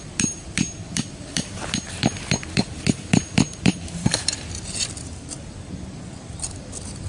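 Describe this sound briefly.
Hammer driving a bamboo stake into the ground: a run of about fifteen sharp knocks.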